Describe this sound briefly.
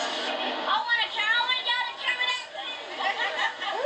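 Indistinct voices of several people talking, over a steady hiss.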